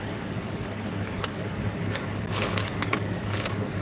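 Small copper-foiled sea glass pieces clicking and clinking on a workbench as a gloved hand sorts through them: one sharp click a little over a second in, then a quick run of clicks near the end. A steady low hum runs underneath.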